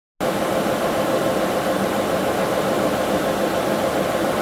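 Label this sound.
milling machine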